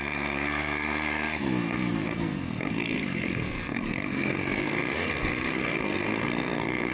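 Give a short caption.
Suzuki LT-R450 quad's single-cylinder four-stroke engine running hard under race riding, its pitch repeatedly climbing and falling as it is revved, shifted and backed off.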